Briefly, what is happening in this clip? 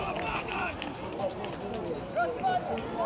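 Voices of players and onlookers shouting and calling across an outdoor football pitch.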